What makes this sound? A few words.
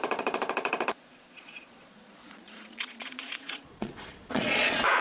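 forge burner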